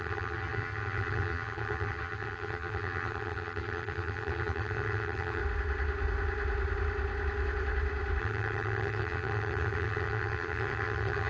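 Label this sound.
tractor engine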